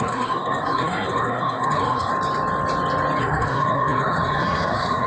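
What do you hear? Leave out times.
A small propeller airplane flying overhead.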